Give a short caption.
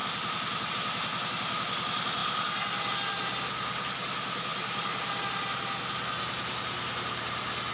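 Large band saw running steadily, its blade cutting lengthwise through a short hardwood log as it is pushed along the table. A constant high whine over an even hiss, with no pauses.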